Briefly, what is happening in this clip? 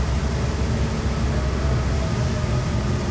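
Steady road and engine noise inside a moving vehicle: a loud low rumble with faint humming tones over it.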